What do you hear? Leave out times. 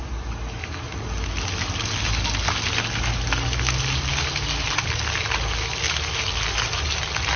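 Splash-pad fountain jets spouting and splashing onto wet paving.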